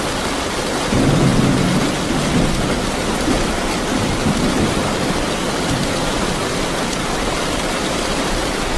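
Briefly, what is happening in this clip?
Thunderstorm: steady rain falling, with low rolls of thunder rumbling up several times.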